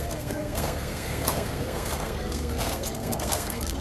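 Voices of many people chattering at once on a busy beach, with footsteps crunching on pebbles about every half second.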